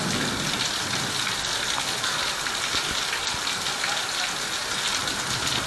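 Heavy rain falling steadily: an even hiss with the tap of many separate drops.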